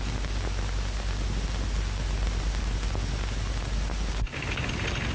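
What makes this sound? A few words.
typewriter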